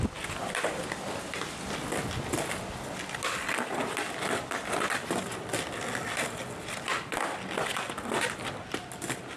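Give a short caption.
Skateboard on a concrete sidewalk during flatground tricks: wheels rolling over the concrete, with many sharp clacks and slaps of the tail popping and the deck landing, scattered irregularly throughout.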